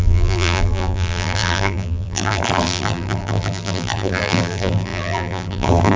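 Kitchen knife cutting through dragon fruit on a wooden cutting board: soft rubbing and slicing with small clicks, a low thud at the start, a sharp knock about two seconds in, and the loudest knock near the end.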